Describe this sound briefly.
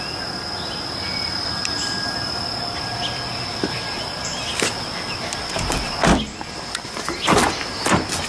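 Car doors of a 2012 Mazda3 hatchback being handled, giving several clunks and knocks.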